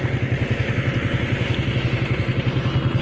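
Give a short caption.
Motorcycle engine running steadily with a fast, even pulse.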